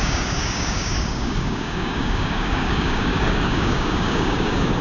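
Ocean surf breaking and washing up a cobble beach, a steady loud rush of water, with wind rumbling on the microphone.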